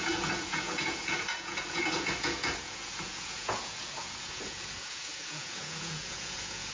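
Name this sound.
frying pan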